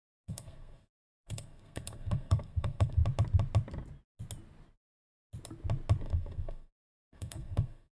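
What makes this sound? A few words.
computer keyboard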